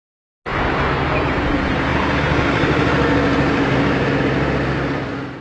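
A car engine running loud and steady, starting suddenly just under half a second in and dying away shortly before the end.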